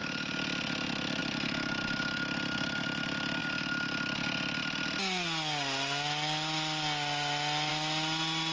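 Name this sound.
chainsaw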